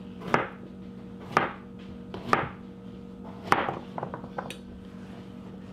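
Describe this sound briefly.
Chef's knife chopping raw turnips on a plastic cutting board.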